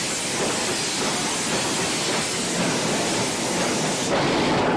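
Small steam locomotive hissing steam loudly; the hiss cuts off about four seconds in, leaving a lower rumble.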